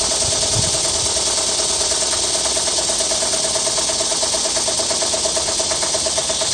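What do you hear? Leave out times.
Model twin-cylinder double-acting oscillating engine running on compressed air: a fast, even hissing chuff of exhaust air.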